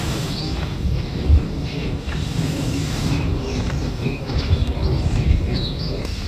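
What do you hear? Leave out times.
Outdoor ambience: small birds chirping repeatedly over a steady low rumble, with a few faint scattered clicks.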